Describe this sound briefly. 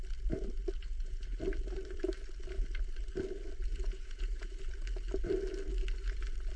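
Muffled underwater sound picked up by a camera in a waterproof housing.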